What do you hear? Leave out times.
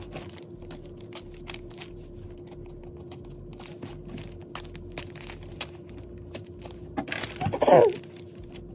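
Foundation paper and fabric quilt blocks rustling and crinkling as they are handled, with small clicks and snips of scissors clipping threads.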